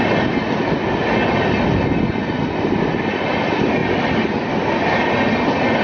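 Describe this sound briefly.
Express passenger train's coaches running past close by, their wheels on the rails making a loud, steady rush.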